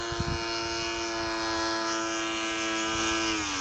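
Motor of a radio-controlled model P-51 Mustang running steadily on partial power during a powered landing approach, its pitch dropping slightly near the end as the throttle comes back for touchdown.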